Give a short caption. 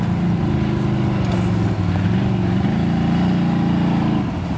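Quad ATV engine running under throttle, its pitch rising and falling with the throttle.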